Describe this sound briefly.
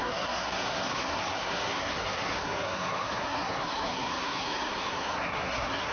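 Steady rumble of motor-vehicle traffic, with no single event standing out.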